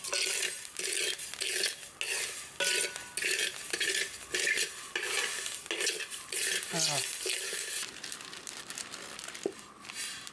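Flat metal spatula scraping and stirring red rice as it dry-roasts in a wide aluminium pan, the grains rattling and hissing across the metal in repeated strokes about two a second.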